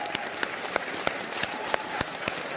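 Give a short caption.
Audience applauding.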